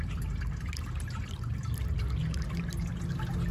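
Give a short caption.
Small solar-powered fountain pump sending water bubbling up through a nozzle and trickling down over concrete and stones, steady with many small splashes and drips.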